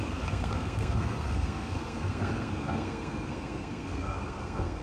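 Heavy rain falling on a city street, with a low rumble of traffic underneath and a few sharp drop ticks. It eases off slightly toward the end.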